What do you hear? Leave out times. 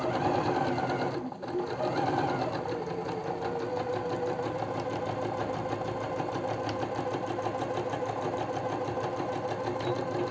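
Domestic electric sewing machine running a straight stitch through two layers of fabric, at a steady speed.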